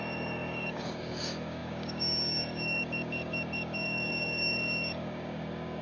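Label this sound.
voltage tester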